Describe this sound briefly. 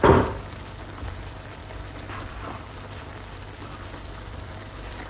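Macaroni in tomato sauce simmering with a soft sizzle in an enamelled cast-iron pan while a silicone spatula stirs it. There are a few sharp knocks.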